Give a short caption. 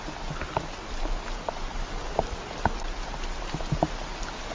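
Steady rain falling through the forest, with many separate drops ticking sharply close by.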